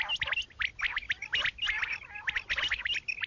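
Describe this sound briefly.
Quails calling in a rapid, almost unbroken run of short repeated notes.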